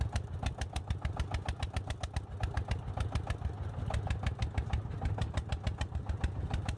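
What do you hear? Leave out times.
Single-cylinder diesel engine of a công nông, a Vietnamese farm truck, chugging steadily at a fast, even beat as it hauls a load of broken bricks. It is heard close behind the truck.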